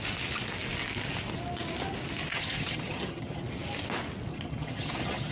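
Bubble wrap and plastic packaging crinkling and rustling as it is handled and unwrapped by hand, with a sharp click about four seconds in.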